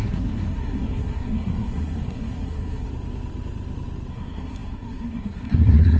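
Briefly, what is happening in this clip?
Motorcycle engine running while riding.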